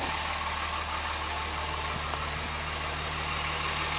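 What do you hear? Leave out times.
All-stock 2004 Dodge Ram three-quarter-ton's common-rail Cummins 5.9-litre turbo-diesel inline-six idling steadily through its stock exhaust.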